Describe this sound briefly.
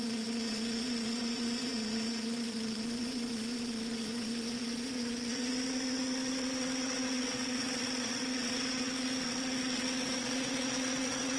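DJI F450 quadcopter's brushless motors and propellers humming steadily, heard from the camera mounted on the frame.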